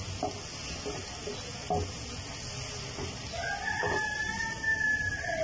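Diced chicken, onion and tomato sizzling in a frying pan, with a wooden spatula knocking against the pan twice. Near the end a drawn-out call that rises and then falls lasts about two seconds over the sizzle.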